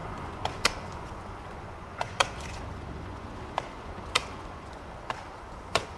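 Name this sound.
wood chopping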